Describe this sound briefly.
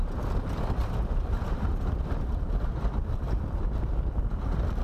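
Car driving, heard from a camera mounted on its hood: engine and road noise with heavy wind rumble on the microphone.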